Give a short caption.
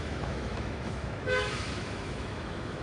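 City street traffic: a steady noise of passing vehicles.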